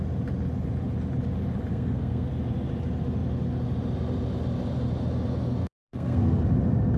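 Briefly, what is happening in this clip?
Intercity coach running at highway speed, heard from inside the passenger cabin: a steady low drone of engine and road noise.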